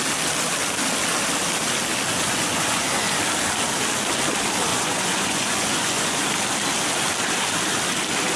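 Steady hiss of heavy rain falling on a pond's surface.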